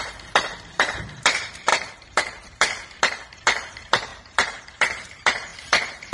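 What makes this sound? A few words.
knocking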